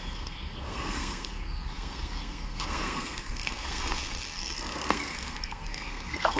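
River water sloshing and splashing in uneven swells, with a few small clicks and knocks.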